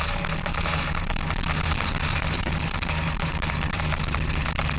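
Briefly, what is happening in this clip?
Engine running loud and close at a steady, unchanging speed, a constant low hum with a noisy mechanical wash over it.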